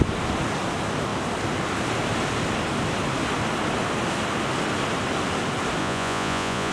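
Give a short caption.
Storm surf on Lake Ontario breaking over a pier's wooden breakwall in strong wind: a steady, unbroken rush of waves and wind.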